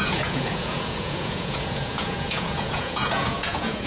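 Food sizzling in a hot iron wok over a gas flame, with a metal ladle clanking against the wok about seven times as it is stirred and tossed.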